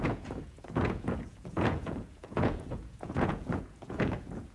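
Footsteps of hard shoes on wooden stage boards, an even walking pace of about one step every 0.8 seconds.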